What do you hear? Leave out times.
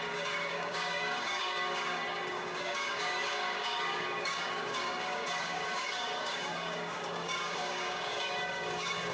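Church tower bells ringing in a fast, continuous peal, many strokes overlapping into a dense clanging wash.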